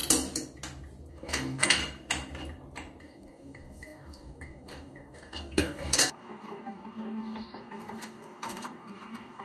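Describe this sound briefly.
Light metallic clicks and clinks, scattered and irregular, from a new toilet gate valve being turned by hand onto its threaded wall fitting.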